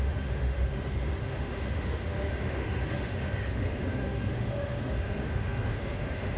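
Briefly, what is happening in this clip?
Double-stack intermodal freight cars rolling past: a steady rumble of steel wheels on the rails.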